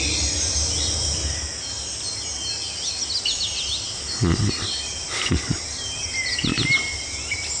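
Outdoor ambience of insects droning steadily at a high pitch, with birds chirping now and then. A few short soft knocks come in a little past halfway.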